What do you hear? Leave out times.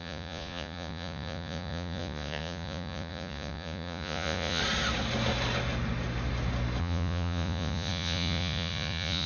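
RC hydraulic bulldozer running: a steady low hum from its motors and hydraulic pump.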